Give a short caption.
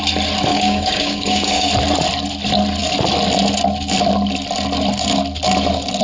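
Dry, grainy concrete crumbled by hand, its grit and powder streaming onto the bottom of a steel bucket in a continuous rushing hiss.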